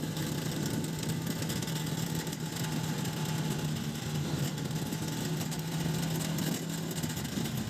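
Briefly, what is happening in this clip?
Street motorcycle's engine running at a steady pitch, with a constant hiss of wind and road noise.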